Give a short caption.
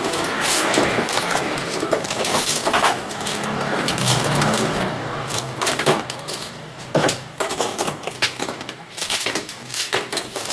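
Scissors snipping through long ribbed sticks of hard pulled-sugar candy, giving a fast, irregular series of crisp snaps and crunches as the sticks are cut into short pieces on a metal tray.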